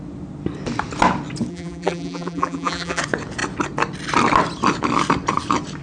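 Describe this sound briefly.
Two people slurping and sucking mango drink through straws from small juice cartons, with the cartons crinkling as they are squeezed and some gulping.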